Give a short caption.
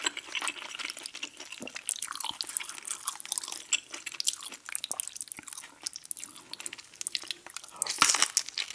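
Close-miked eating sounds: steady biting and chewing with wet mouth sounds as grilled pineapple and sauce-soaked seafood boil are eaten.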